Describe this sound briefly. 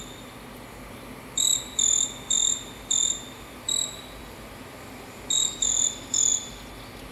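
Short-tailed pygmy-tyrant (caçula, Myiornis ecaudatus) singing.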